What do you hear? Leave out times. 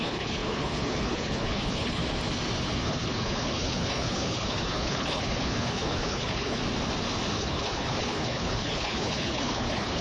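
Steady rushing noise of wind on the microphone mixed with road traffic.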